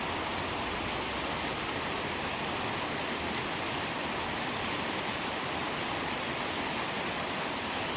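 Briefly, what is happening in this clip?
Steady rush of river rapids, water pouring over rocks in whitewater.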